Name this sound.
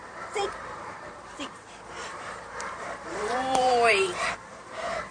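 voice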